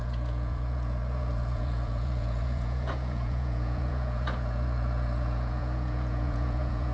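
Hyundai HX60A mini excavator's diesel engine running steadily under load while its root grapple prises a large tree's roots out of the ground; a steady whine comes in about half a second in, and two faint cracks come a second and a half apart near the middle.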